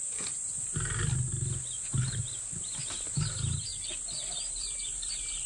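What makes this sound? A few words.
lion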